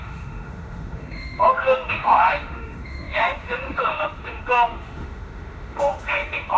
Speech > Solo speech
Phụ Kiện Điện Thoại, Ốp Lưng Điện Thoại, Dán Kính Cường Lực King Công
Man sell stuff for smart phone. Record use iPhone 7 Plus 2025.02.26 17:06
business, sell, smart-phone